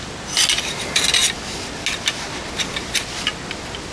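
Kershaw folding knives clicking and clinking against each other as they are set down and shifted into a row on a cloth: a few short, sharp metallic clicks in small clusters, fading to fainter ticks toward the end.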